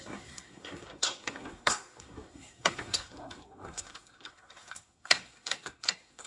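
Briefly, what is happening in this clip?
Metal tongs and a spoon clattering and scraping against a stainless steel stockpot as crabs and lobster are dropped in and stirred, with irregular knocks of shells on metal.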